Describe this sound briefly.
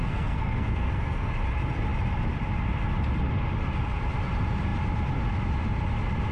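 Steady wind noise rushing over the camera microphone during a fast road-bike descent, with a faint steady hum above it.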